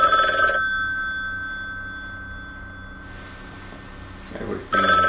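Desk telephone bell ringing twice: a ring of about a second and a half that dies away slowly over the next few seconds, then a second ring starting about four and a half seconds in.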